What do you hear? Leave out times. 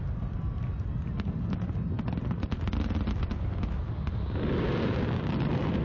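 Aerial fireworks display: a continuous barrage of shell bursts and dense crackling over a heavy low rumble.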